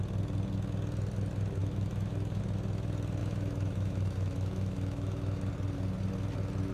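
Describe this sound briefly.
Cub Cadet ZTS2 zero-turn riding mower's engine running steadily at an even speed as the mower moves across the lawn.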